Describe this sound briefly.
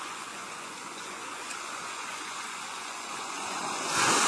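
Soft ocean surf breaking and washing up the shore.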